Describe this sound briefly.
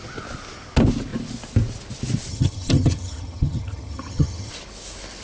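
Black sheet-metal stovepipe sections being handled and fitted together at the seam, giving scattered sharp metallic clicks and knocks. A crow caws in short runs of several calls in the background.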